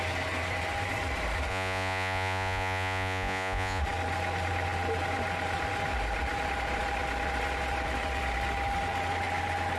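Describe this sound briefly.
Band sawmill cutting lengthwise through a teak log: a steady whine from the blade over the low, uneven drone of the mill's drive.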